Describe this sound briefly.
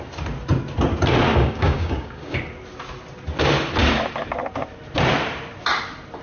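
Ceramic glass cooktop being lowered and pushed into its benchtop cutout: a series of knocks and short scraping slides as its edge trim meets the benchtop.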